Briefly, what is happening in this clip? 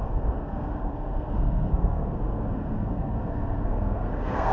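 Car driving at low speed on a city street, a steady rumble of engine and tyres on the road.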